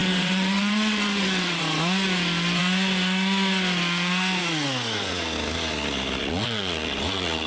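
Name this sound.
chainsaw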